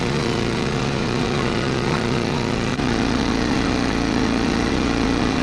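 Steady drone of an engine running at idle, with a hum of several steady tones; the hum's pitch shifts abruptly about two and a half seconds in.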